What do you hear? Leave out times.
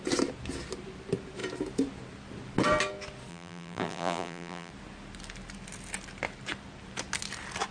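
A round metal tin's lid is worked loose with small clicks and scrapes.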